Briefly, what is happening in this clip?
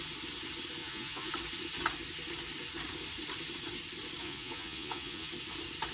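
Sausage sizzling in a frying pan: a steady hiss with a handful of light clicks and pops.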